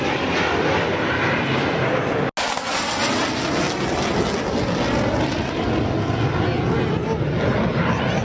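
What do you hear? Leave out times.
Loud, continuous jet noise from a formation of four military display jets passing overhead, with a swirling, phasing rush as the sound sweeps. It breaks off sharply at a couple of cuts.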